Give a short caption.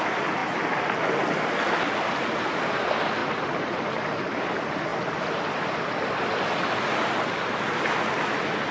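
Harbour ambience.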